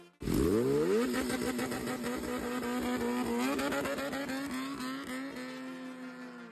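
Kawasaki ZX-10R's inline-four engine revving up sharply about half a second in, then running at high revs as the bike accelerates away. Its pitch sinks a little and fades near the end.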